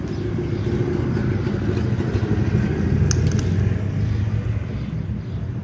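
A motor vehicle passing by: a low engine rumble that builds to a peak about halfway through, then fades.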